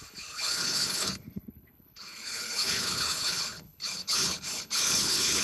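DeWalt cordless drill boring up through a PVC pipe into a wooden beam, run in three short bursts; its motor whine dips and wavers under load in the middle burst. A sharp knock comes right at the end.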